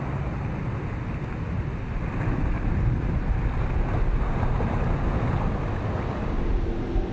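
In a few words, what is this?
waves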